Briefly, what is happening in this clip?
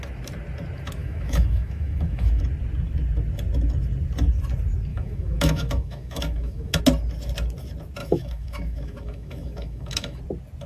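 Scattered light clicks and ticks of wire ends being handled and a small screwdriver tightening terminal screws on a keypad's circuit board.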